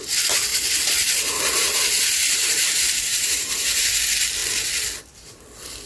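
Square diamond-painting drills rattling and sliding in a plastic diamond-painting tray as it is shaken to settle them into rows. A fine, steady rattle that stops about four and a half seconds in.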